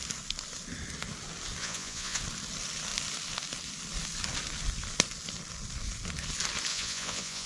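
Sausages sizzling on a grill over an open wood fire, with scattered pops and crackles from the fire and one sharper crack about four and a half seconds in.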